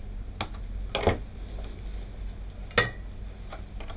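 Small flush cutters snipping the excess wire leads of freshly soldered components on a circuit board: a few sharp clicks, spaced irregularly about a second or more apart.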